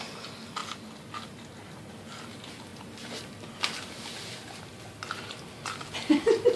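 West Highland White Terrier biting and chewing kernels off a corn cob held for her: a run of small, irregular crunches and clicks. Near the end a person's voice comes in briefly as a few quick pulses.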